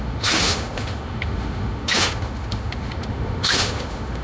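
Knife spine scraped hard down a ferrocerium rod three times, about a second and a half apart, each stroke a short sharp rasp that throws sparks.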